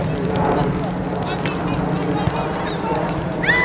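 Children calling out on a football pitch, mostly faint. Near the end comes one sharp, very high-pitched shout that rises and falls. A steady low hum runs underneath.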